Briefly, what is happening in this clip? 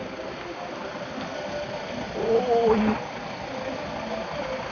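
A car engine idling close by, a steady low running sound.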